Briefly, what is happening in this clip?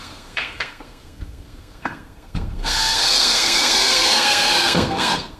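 A few light knocks and handling sounds on wood.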